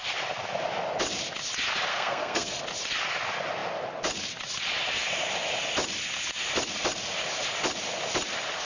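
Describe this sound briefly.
Rifle shots with echo.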